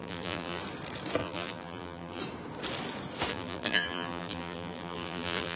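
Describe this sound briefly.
Thin plastic food bags crinkling and rustling as food is picked from them by hand.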